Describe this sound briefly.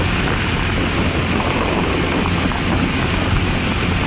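Motorcycle engine running steadily as the bike rides along, with wind rushing over the microphone.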